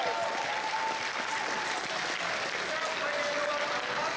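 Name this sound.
audience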